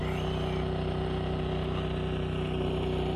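A steady low hum from an engine running at an unchanging speed, one constant pitch throughout.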